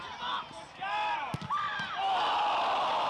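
Football crowd shouting, with a sharp thud near the middle, then cheering steadily through the last second and a half.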